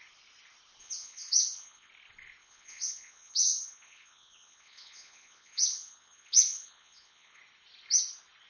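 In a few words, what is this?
bird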